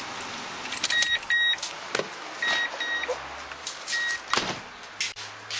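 A Toyota Tundra's warning chime beeps five times in short pairs and singles as the door is opened, with thumps and clicks of the door and hood being worked. Under it the truck's 4.7-litre V8 idles with a live misfire on cylinder 5.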